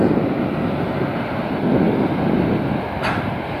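Wind rumbling on the microphone over the steady rush of a wide, fast-flowing river.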